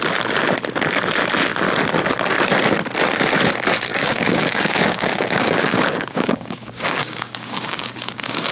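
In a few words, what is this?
plastic packaging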